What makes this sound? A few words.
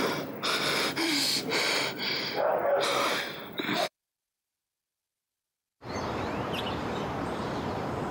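person sobbing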